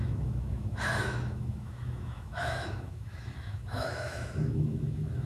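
A woman breathing hard and gasping, about four heavy breaths spaced a second or more apart: winded after a set of sit-ups.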